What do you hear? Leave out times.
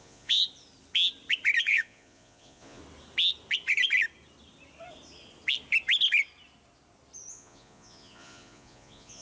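Red-whiskered bulbul singing.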